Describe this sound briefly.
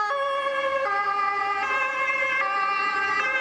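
German two-tone emergency-vehicle sirens (Martinshorn) sounding loudly, alternating between a high and a low note in a regular rhythm.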